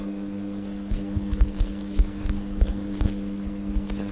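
Steady low electrical hum, with irregular soft thumps and faint clicks starting about a second in.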